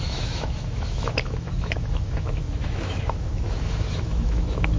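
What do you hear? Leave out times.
Close-miked chewing of a breakfast chaffle sandwich: soft mouth sounds and small clicks over a steady low rumble.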